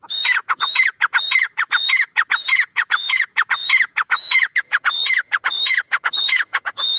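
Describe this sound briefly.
Grey francolin (teetar) calling.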